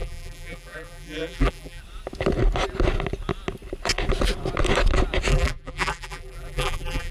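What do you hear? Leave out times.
Repeated crackling, buffeting bursts on an outdoor camera microphone, with faint, unclear voices now and then. The crackle drops away briefly near the three-quarter mark.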